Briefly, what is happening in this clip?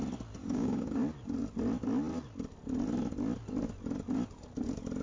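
KTM EXC 250 two-stroke enduro engine revving under load up a rocky climb, its pitch rising and falling with the throttle, with the bike clattering over loose stones.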